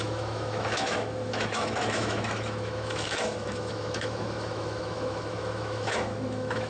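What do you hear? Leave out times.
Hydraulic excavator's diesel engine running steadily at working speed with a steady whine, broken by frequent, irregular sharp knocks and cracks from the machine working the ground.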